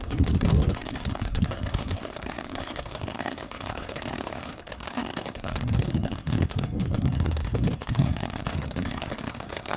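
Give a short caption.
Brothers Pyrotechnics Humdinger fountain firework burning: a steady hiss of spraying sparks laced with dense crackling.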